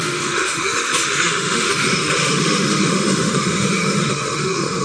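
Diesel engine of a large intercity bus running under load as it passes close by and climbs a steep grade, with tyre and traffic noise mixed in.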